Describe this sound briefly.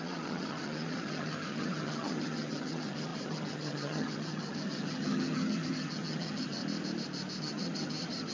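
Cicadas in the pine trees singing a steady, rapidly pulsing high buzz over faint road traffic.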